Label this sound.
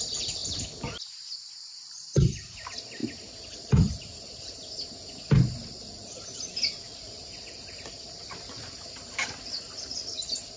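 rural ambience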